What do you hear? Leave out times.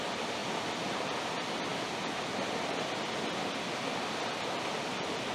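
Waterfall, a steady, even rush of falling water.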